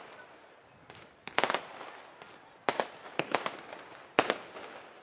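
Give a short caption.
Fireworks display.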